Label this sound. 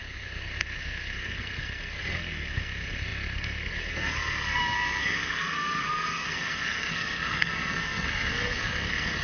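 truck engine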